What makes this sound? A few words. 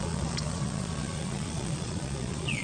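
bird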